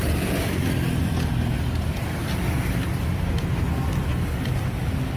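Street traffic ambience: vehicles running along a busy city road, a steady low rumble.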